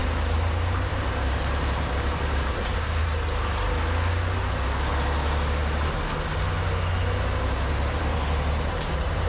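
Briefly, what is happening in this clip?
Semi-truck diesel engine running.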